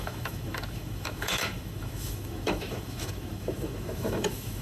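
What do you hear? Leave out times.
Light clicks and taps of 3D-printed plastic parts handled by hand, as the small hinged door and a roll-up garage door of a toy fire station are worked open.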